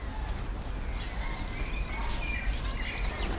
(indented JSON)
{
  "title": "Laâssilat, Maroc - poules au milieu de cactus morts",
  "date": "2021-02-28 15:30:00",
  "description": "Des poules se nourrissent au milieu d'une haie de cactus morts et d'un dépotoir.\nSon pris par Kaïs et Mina.\nAl dajjaj kay yaklo fil wost al drag mayit o lzbel.",
  "latitude": "33.35",
  "longitude": "-7.73",
  "altitude": "186",
  "timezone": "Africa/Casablanca"
}